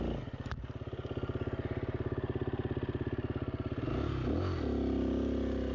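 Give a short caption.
Dirt bike engine under way, its revs rising and falling with the throttle.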